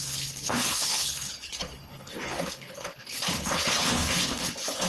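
Clear plastic wrapping on a brush cutter handle crinkling and rustling in several bursts as the handle is handled and set into its clamp on the shaft.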